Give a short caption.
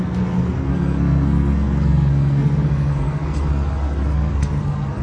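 Road traffic: car engines running in slow-moving traffic on a city street.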